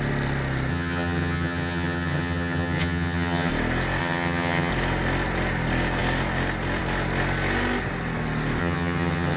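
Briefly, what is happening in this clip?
Small off-road vehicle's engine running steadily at low speed on a dirt trail, its pitch shifting several times as the throttle eases off and picks up, over a constant rumble of the ride.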